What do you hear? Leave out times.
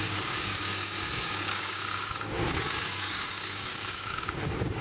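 SOOSAN STD14E top-hammer drill rig drilling rock: its TD45 hydraulic rock drill (drifter) hammering and rotating the drill rod over the steady drone of the rig's engine.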